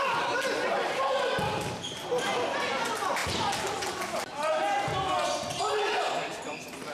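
Futsal match play in a sports hall: players' shouts mixed with ball kicks and shoe squeaks on the hall floor, echoing in the large hall.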